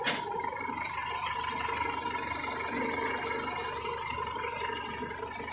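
John Deere 2450 tractor's diesel engine running steadily, with one sharp click about half a second in. It winds down and stops near the end. It runs because it is no longer stuck in gear, since a 2450 stuck in gear won't start.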